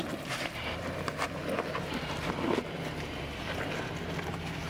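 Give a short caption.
Off-road truck engine running at low speed while it crawls over rocks.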